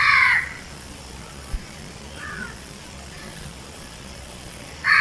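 Crow cawing: two loud caws about five seconds apart, with fainter caws between them. A single brief thump just under two seconds in.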